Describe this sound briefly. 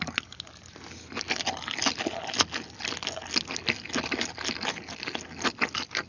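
Close-miked wet chewing and lip smacking of a person eating saucy Chinese-style bibimbap rice by the spoonful, as a run of small clicks and smacks with no words.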